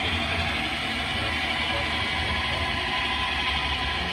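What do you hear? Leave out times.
Model Central California Traction diesel locomotive running steadily along the layout track, pulling a train of boxcars, with an even, unbroken running sound.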